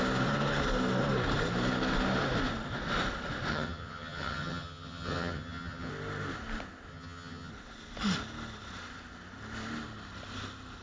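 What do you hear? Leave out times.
Jet ski engines revving up and down over choppy water, the engine note rising and falling again and again, with splashing water and wind on the microphone.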